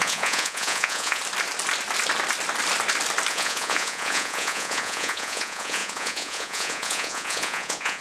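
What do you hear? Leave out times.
Audience applauding in a room.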